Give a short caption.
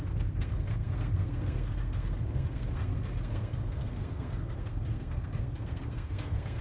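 Car driving slowly, heard from inside the cabin: a steady low rumble of engine and tyre noise.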